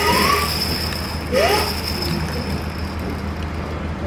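Two short rising whistles, the first at the start and the second about one and a half seconds in, each with a brief rush, as flow is pushed through the PVC pipe into the turbine-type water flow-rate sensor. A steady low hum runs underneath.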